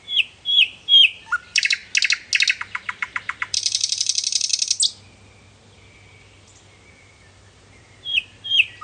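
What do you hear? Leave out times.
A nightingale singing: four loud phrases with short pauses between them. Each phrase opens with a few separate whistled notes, speeds into fast repeated notes, and ends in a rapid dry rattle.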